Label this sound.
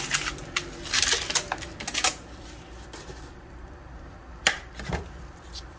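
seasoning packet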